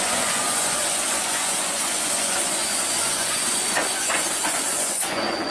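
Steady hissing noise of a heavy truck moving along the road, with a few light knocks about three and a half to four and a half seconds in.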